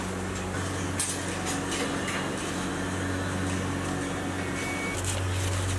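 A steady low machine hum over a constant noisy wash, with a few light knocks and clinks about a second and two and a half seconds in as baked puffs and metal trays are handled.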